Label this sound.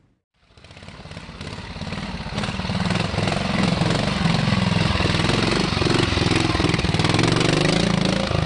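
motorcycle engine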